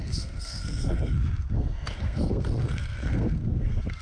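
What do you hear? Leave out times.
Spinning reel being cranked with irregular clicking as a hooked queenfish is reeled in close, under a heavy low rumble.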